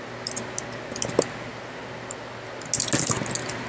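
Computer keyboard keys clicking faintly in short bursts of typing, with the loudest burst of keystrokes about three seconds in.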